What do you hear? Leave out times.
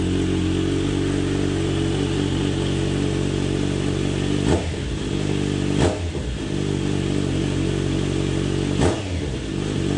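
Kawasaki Z900RS inline-four with Akrapovic headers, idling steadily while warming up from a cold start. It is given five short throttle blips.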